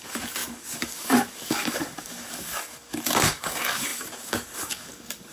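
Cardboard box being handled and pulled open by hand: scattered rustles and creases of the cardboard, with one louder, short ripping noise about three and a half seconds in.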